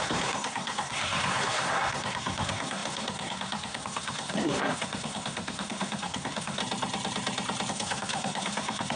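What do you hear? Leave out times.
Antique Schoenner toy steam engine with a vertical brass boiler running fast, a rapid, even chuffing of exhaust steam.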